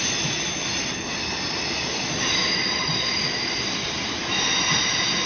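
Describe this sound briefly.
Train wheels squealing against the rails as a train moves through the station, over a steady rumble of running wheels.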